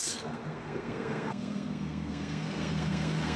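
A motor vehicle engine running with a low steady hum that grows slowly louder and cuts off abruptly near the end.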